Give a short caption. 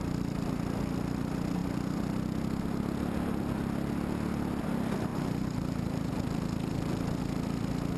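Briggs & Stratton LO206 single-cylinder four-stroke kart engine running at race pace, heard on board.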